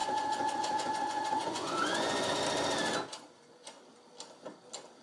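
Baby Lock Brilliant computerized sewing machine sewing a straight stitch through several layers of folded fabric, with rapid even needle strokes and a motor whine that drops in pitch, holds, then rises again. It stops suddenly a little over three seconds in, followed by a few faint clicks.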